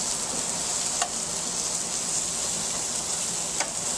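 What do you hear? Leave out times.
Brussels sprouts and pancetta sizzling steadily in a hot aluminium sauté pan over a gas flame as finger potatoes are added with metal tongs, with a few sharp clicks of the tongs against the metal.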